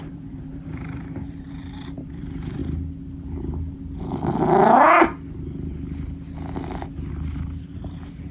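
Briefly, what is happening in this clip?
Domestic cat purring steadily while being stroked on the head.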